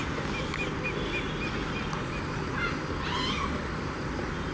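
Passenger train rolling away with a steady low rumble. Over it a bird calls a quick series of short chirps, about four a second, in the first half, and a longer wavering call comes about three seconds in.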